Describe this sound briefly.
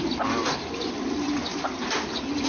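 Farmyard fowl calling off and on: about seven short calls spread across the stretch.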